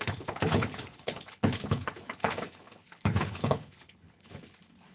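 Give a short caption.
Brick and masonry rubble clattering during demolition, with many hard knocks and clinks. It starts suddenly after a quiet stretch, with short lulls in between.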